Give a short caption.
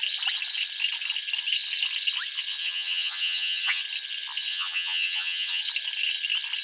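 Night chorus of insects and frogs: a dense, steady high-pitched trilling, broken by many short clicking calls.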